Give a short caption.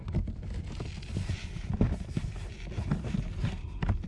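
Hard plastic under-dash trim panel of a Mercedes-Benz SLK being handled in the footwell: many irregular clicks, knocks and scrapes. Underneath is a constant low rumble and rustle of clothing and hands rubbing close to the microphone.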